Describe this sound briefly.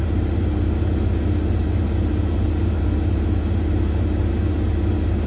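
Hoover Nextra top-loading washing machine on a spin-only cycle, its drum spinning at a steady speed: a constant deep hum with a steady higher tone above it and an even rushing noise, unchanging throughout.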